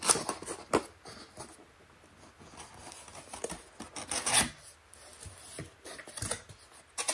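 Cardboard box being opened by hand: fingers rubbing and scraping on the cardboard, a perforated tab torn open, and the lid flaps pulled back, in a string of short scratchy tearing and rubbing sounds.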